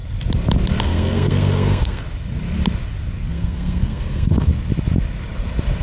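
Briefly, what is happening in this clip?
150cc go-kart engine running and revving as the kart pushes through mud and grass, its pitch rising and falling with the throttle.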